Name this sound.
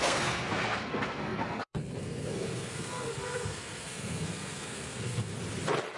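thunderstorm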